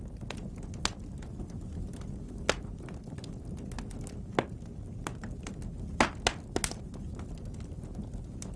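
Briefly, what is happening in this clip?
Wood logs burning in a fireplace: a steady low rumble of flames with irregular sharp crackles and pops, about a dozen of them.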